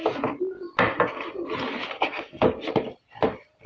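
Cardboard packaging being handled and set aside on a desk: rustling and scraping with several sharp knocks as the box pieces are put down.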